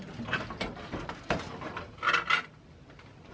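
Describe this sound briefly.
Irregular knocks, creaks and rubbing of wooden fittings and loose objects being moved about inside a small old caravan.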